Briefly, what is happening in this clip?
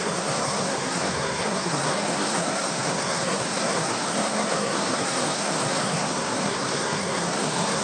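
River rapids and a small cascade, brown floodwater rushing and churning over rocks in a steady, unbroken rush of white water.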